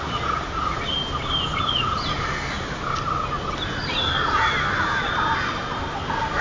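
Outdoor background noise with birds chirping and calling now and then over a steady hiss.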